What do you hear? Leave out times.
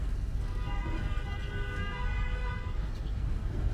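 Street traffic: a steady low rumble of motorbikes and cars.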